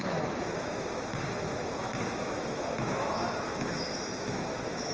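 Basketball bouncing on the hardwood gym floor, about five irregularly spaced thuds, with a few brief high squeaks in the middle.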